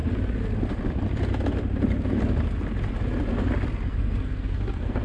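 Yamaha Ténéré 700's parallel-twin engine running steadily under way on a gravel track, with wind and tyre noise.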